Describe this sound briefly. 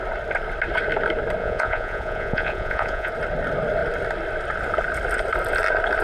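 Underwater pool ambience picked up by a submerged camera: a steady muffled hiss and rushing of water, with scattered sharp clicks and knocks throughout.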